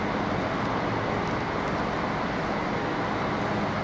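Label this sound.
train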